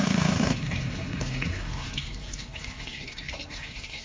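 A loud engine running cuts off abruptly under a second in. Faint splashing and brushing follow as a wet dog is washed and scrubbed with a brush.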